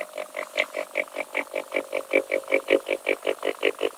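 Sonified gravitational-wave signal from a simulation of a small black hole spiralling into a much bigger one (an extreme-mass-ratio inspiral of the kind LISA would detect). It is heard as a faint, rapid train of even pulses, about six a second.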